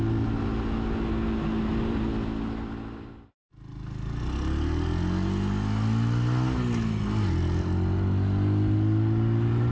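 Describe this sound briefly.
Brixton Cromwell 125's single-cylinder engine running under way, holding a mostly steady pitch with small rises and dips.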